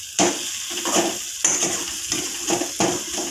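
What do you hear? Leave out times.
Onion-and-spice masala sizzling in oil in a kadhai, a steady hiss, while a slotted steel spoon stirs it and scrapes against the pan in repeated short strokes.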